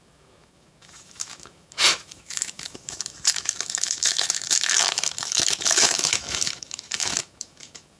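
Foil wrapper of a Topps Chrome Update hanger pack being torn open and crinkled by hand: a crackling rustle that starts about two seconds in, is densest in the middle and stops just before the end.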